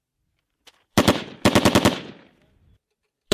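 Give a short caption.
Machine gun firing fully automatic bursts.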